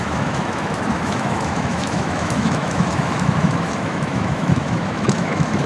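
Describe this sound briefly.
Riding a bicycle over a path and brick paving: a steady rushing noise from the rolling tyres, with many small irregular clicks and rattles.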